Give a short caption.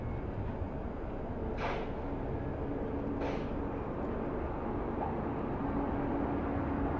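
Indian Railways express train pulling out of a station: the rumble of wheels and coaches grows steadily louder as it gathers speed.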